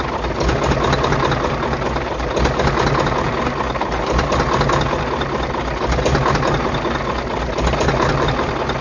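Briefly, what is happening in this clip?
Scania V8 diesel truck engine running at idle.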